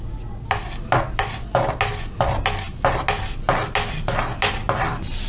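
Thin wooden rolling pin rolling out dough on a floured marble counter, knocking against the marble in a quick run of short knocks, about three a second. A soft swish near the end.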